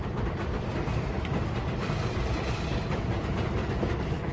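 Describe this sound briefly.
New York City Subway 7 train of R142A cars running past the platform on the elevated steel structure: a steady, loud rumble of wheels and running gear.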